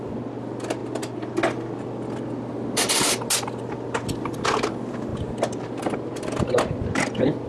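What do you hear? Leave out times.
Air-driven pop rivet gun setting rivets, fired about half a dozen times: each pull is a short, sharp burst.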